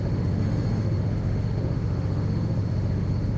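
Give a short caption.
Diesel locomotive engine of a banking locomotive running steadily under power: a loud, unbroken low drone with a thin high whine above it.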